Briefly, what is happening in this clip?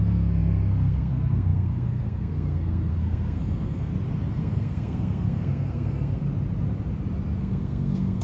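Busy city road traffic.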